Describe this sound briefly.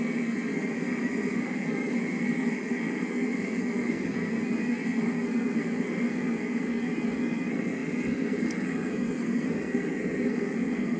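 White noise machine running: a steady, unchanging whoosh of noise.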